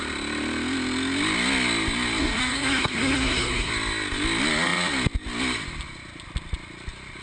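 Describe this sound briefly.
Motocross bike engine revving up and down as it is ridden, its pitch climbing and dropping again and again, with short lulls when the throttle comes off. Frequent clattering knocks run through it.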